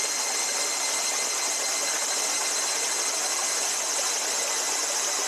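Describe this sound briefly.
Cicadas singing in a steady, unbroken high chorus over the soft, even trickle of a small forest stream.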